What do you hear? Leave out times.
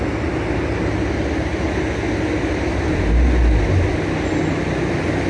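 Steady drone of a vehicle driving along a road, engine and road noise together.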